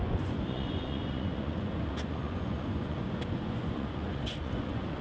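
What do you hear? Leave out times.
Steady rushing noise with scattered faint clicks.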